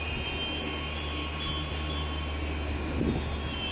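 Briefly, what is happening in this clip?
Small metal chimes hanging from a Buddhist temple's roof eaves, ringing irregularly in the wind as many overlapping high tones. A low wind rumble on the microphone runs underneath.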